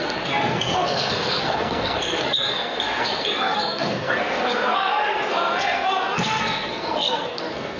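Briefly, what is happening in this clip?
Spectators talking over one another in a gymnasium with a basketball bouncing on the hardwood court, in a large room's echo.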